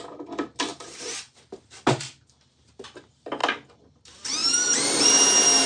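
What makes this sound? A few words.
cordless drill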